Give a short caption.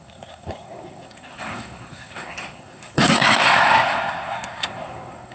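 Over-and-under shotgun being reloaded between skeet targets: small clicks of shells and the broken-open action.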